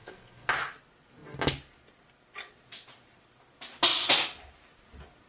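A handful of sharp knocks and clatters from objects being handled and set down on a workbench, spaced irregularly, with the loudest, noisiest clatter about four seconds in.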